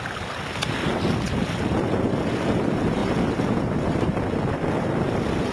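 Wind buffeting the microphone over water rushing and slapping against the hulls of a small inflatable sailboat under sail. The noise is steady and unbroken.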